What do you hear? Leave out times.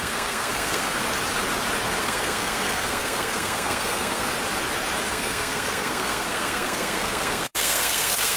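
Steady rain falling.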